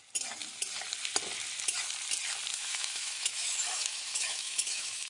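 Sliced onions and green chillies sizzling in hot mustard oil in a metal kadhai, stirred with a spatula that scrapes and clicks against the pan. The sizzling starts suddenly about a third of a second in and cuts off abruptly just before the end.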